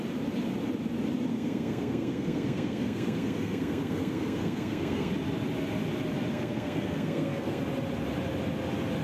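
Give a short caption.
RER A double-deck commuter train pulling into an underground station: a loud, steady rumble of wheels and running gear, with a faint whine falling in pitch.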